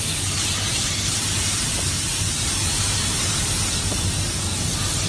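Automatic car wash at work on the windshield, heard from inside the car: rotating cloth brushes and water spray make a steady hiss, with a low steady hum of the wash machinery underneath.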